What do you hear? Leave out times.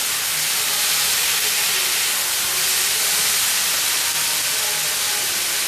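Chicken, capsicum and carrot frying in a hot nonstick pan, a steady sizzle with steam as freshly added soy sauce cooks off while a silicone spatula turns the food.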